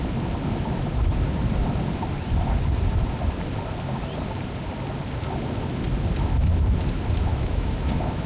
Ambience - morning atmosphere - small stream - moutains - provence - south France - rooster - birds 6 am - wind gusts
Calm morning atmosphere recorded in the mountains in south of France.
Some wind, birds and roosters.
A small water stream nearby.
morning, ambiance, mountain, soundscape, field-recording, ambience, atmosphere, ambient, stream, water, wind, atmos, background-sound